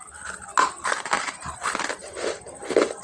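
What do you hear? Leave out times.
Dry red clay lumps being bitten and chewed right at a clip-on microphone.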